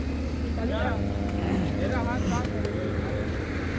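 Road traffic: cars passing on the road, with a steady low rumble of engines and tyres.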